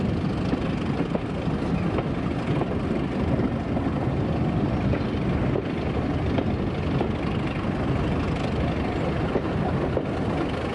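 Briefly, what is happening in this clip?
Diesel-hauled train running with a steady rumble.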